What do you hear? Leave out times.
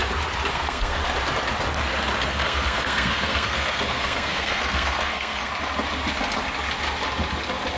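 Model train of a Roco E626 electric locomotive and coaches rolling along the layout track: a steady rolling hiss with light clicks over rail joints and a constant low hum underneath.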